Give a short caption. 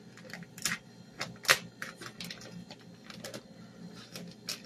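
Plastic wrapping on a whole duck being cut open with scissors: quiet, irregular crinkles and sharp clicks, a few louder snips scattered through.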